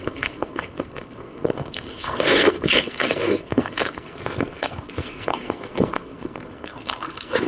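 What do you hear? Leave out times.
A person biting and chewing braised pig's trotter close to a clip-on microphone: irregular wet mouth sounds and bites.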